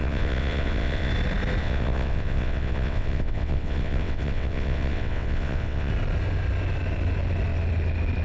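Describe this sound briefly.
Motorcycle engine pulling away and accelerating.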